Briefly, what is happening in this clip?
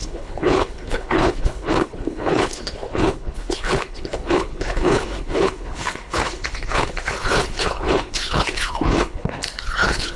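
Hard ice being bitten and chewed, with rapid, irregular crunches and cracks as chunks of frozen bar ice coated in matcha powder break between the teeth.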